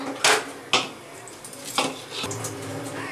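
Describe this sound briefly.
Electric mixer grinder running at full speed, grinding dry spices in its stainless-steel jar with a steady whine.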